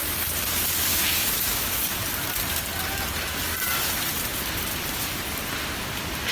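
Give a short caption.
Steady, rain-like hiss of forest ambience, with brief rustles of leaves and branches now and then and a louder rustle late on.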